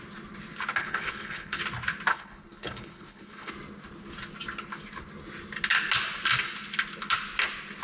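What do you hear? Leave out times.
Hands working on wiring and plastic connectors at a pickup's rear axle: scattered small clicks, rattles and rustles that come in clusters.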